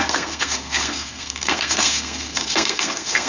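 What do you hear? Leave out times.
Sheets of white paper rustling and crinkling as they are handled and folded, a run of irregular crisp crackles.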